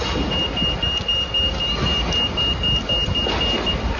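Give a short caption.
Demolition excavators at work on a building.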